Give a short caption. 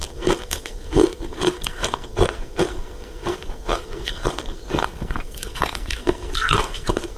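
Matcha-powdered ice block being bitten and chewed close to the microphone: a dense run of crunches and crumbly chewing, with a faint steady hum underneath.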